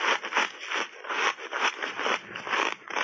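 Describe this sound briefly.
Close-miked chewing of crunchy frozen passionfruit ice coated in matcha powder: rapid, dense crunching of ice between the teeth.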